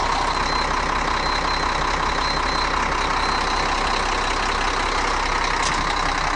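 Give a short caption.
Volvo truck's diesel engine idling steadily, just after being started.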